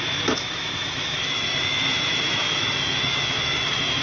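Electric deep-drop fishing reel in free spool, its spool spinning fast as line pays out under a sinking weight: a steady high whir. A sharp click about half a second in, over a low engine hum.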